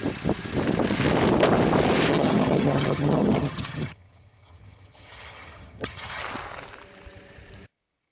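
A car tyre slowly crushing a plastic bag of puffed corn snacks: the bag crackles and the puffs crunch in a dense run of snaps, loudest about two seconds in, and it cuts off suddenly about four seconds in. A fainter stretch of crackly noise follows later, with one sharp click.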